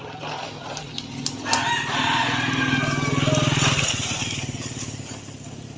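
A rooster crows once, about one and a half seconds in, the call lasting about two seconds. Under it runs a steady low hum, and a few sharp clicks come just before the crow.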